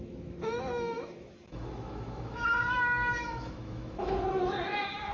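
A domestic cat meowing three times, each call about a second long; the middle meow, about two and a half seconds in, is the loudest.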